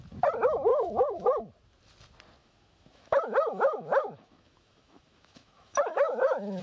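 Hunting laika barking in three quick bursts of four or five high-pitched barks each, a couple of seconds apart. It is barking at a hole in a reed heap, working game it scents hidden inside.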